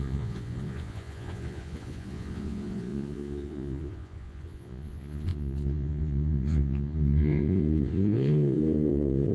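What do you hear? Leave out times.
Holden VE Commodore SV6's 3.6-litre V6 through an aftermarket exhaust, running with a low rumble as the car rolls slowly across the lot.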